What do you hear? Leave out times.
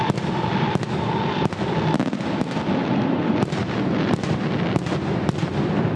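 Italian daytime fireworks.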